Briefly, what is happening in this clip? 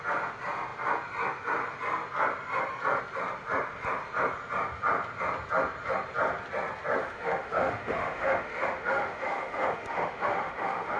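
LGB G-scale model steam train running on its track.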